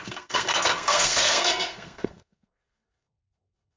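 Wire-mesh cage trap rattling and clinking as a bobcat is let out of it, loudest about one and a half seconds in, then cut off suddenly.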